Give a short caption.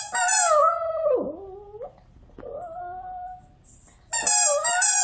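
Small Maltese–Shih Tzu mix dog howl-singing: long, wavering howls that rise and fall in pitch, in about five phrases with short breaks between them.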